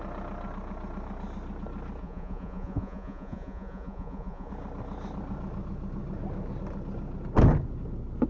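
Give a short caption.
1999 VW Golf Mk4's 1.9 TDI four-cylinder turbodiesel idling steadily.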